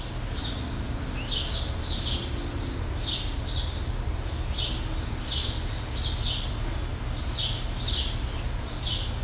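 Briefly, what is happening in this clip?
Small birds chirping.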